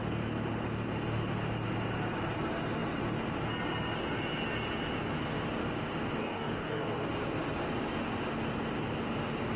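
Steady workshop machinery noise: a continuous rushing sound with a low hum under it.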